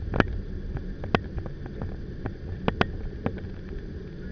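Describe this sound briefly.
Steady low road and wind noise heard from inside a vehicle driving through a blizzard.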